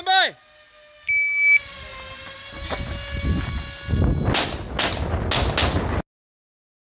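A shot timer's start beep, a steady half-second tone, followed a couple of seconds later by a handgun firing four quick shots about half a second apart; the sound cuts off abruptly after the last shot.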